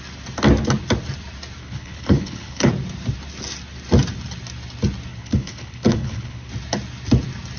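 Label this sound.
utensil on pan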